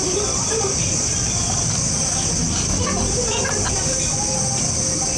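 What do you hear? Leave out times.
Steady high-pitched insect chirring in the background.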